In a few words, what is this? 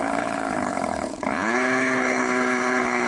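model engine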